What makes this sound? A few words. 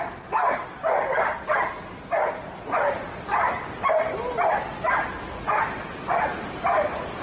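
dog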